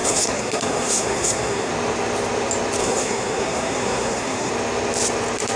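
Fine brush scrubbing dry rust weathering pigment onto a small painted miniature: brief, faint scratchy ticks in two clusters, about half a second in and again near the end, over a steady low room hum.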